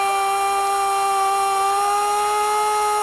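A football commentator's drawn-out goal shout, "goooool", held on one steady high note for about four seconds before breaking into speech near the end.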